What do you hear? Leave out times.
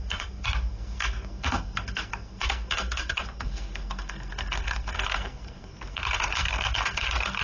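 Typing on a GK61 60% mechanical keyboard fitted with KTT Grapefruit linear switches: fast bursts of keystrokes clacking.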